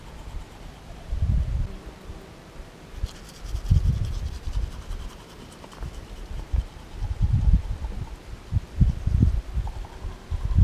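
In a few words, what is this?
wind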